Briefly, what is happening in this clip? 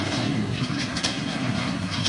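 Heavy road-construction machinery at work.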